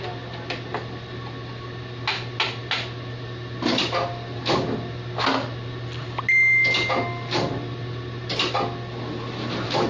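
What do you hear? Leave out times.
Metallic clanks and knocks from the plate and roller section of a Heidelberg offset press as it is handled, over a steady low hum.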